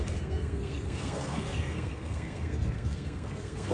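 Wind rumbling on the microphone over a steady outdoor hiss, with a few faint bird chirps in the first couple of seconds.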